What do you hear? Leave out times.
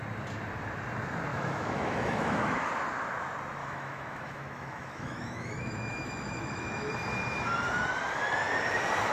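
New Muni light rail train (Siemens S200 LRV) running on the track.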